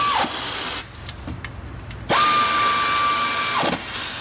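Power tool spinning a 15mm universal socket to run bolts down: a steady motor whine that ends about half a second in, then a second run of about a second and a half, each run dying away with a short rattle.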